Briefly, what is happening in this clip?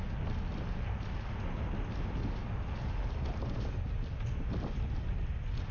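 Wind rushing over the camera microphone while riding a bicycle at speed: a steady, loud low rumble that does not let up.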